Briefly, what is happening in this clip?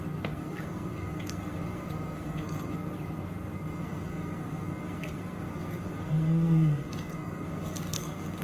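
A person chewing a bite of turon, a fried plantain spring roll with a crispy, sticky shell: small crunches and wet mouth clicks.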